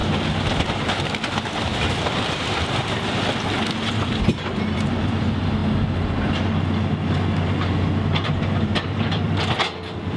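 Hydraulic excavator's diesel engine running with a steady low hum as its bucket tears into a wood-frame house, with wood splintering and debris clattering and crashing throughout. One sharp crack stands out about four and a half seconds in.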